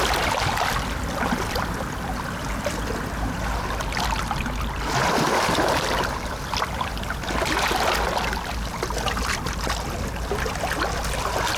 rijeka, preluka, sea, waves, rocks
Opatija, Croatia